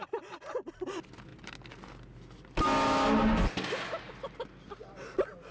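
Train horn fitted in a car blasting once for about a second, a little under two and a half seconds in, with a steady, loud multi-tone sound.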